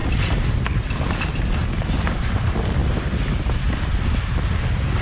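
Steady wind buffeting the microphone on the deck of a sailboat under way, with the wash of water and waves along the hull.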